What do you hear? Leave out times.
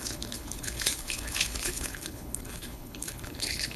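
Toddler biting and chewing crisp roasted Korean seaweed sheets (gim).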